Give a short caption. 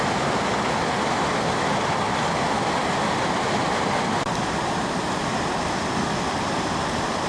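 Water rushing steadily down shallow cascades over stepped rock terraces, a loud, even rush of white water.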